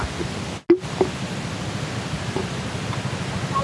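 A man sings the word "fly", then the sound cuts out briefly and a low steady traffic rumble follows, with motorcycles idling at a stop.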